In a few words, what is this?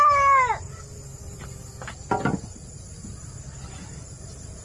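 rooster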